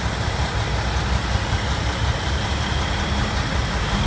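Steady low outdoor rumble with an even hiss above it; no single event stands out.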